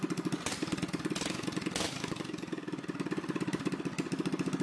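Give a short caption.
Stage 1 Predator single-cylinder go-kart engine running at a fast idle through an open header pipe with no muffler, a rapid, even stream of exhaust pulses.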